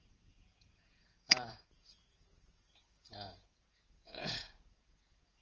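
A person's voice making three short, separate sounds, about one and a half, three and a half and four and a half seconds in, the last a little longer, with quiet room tone between them.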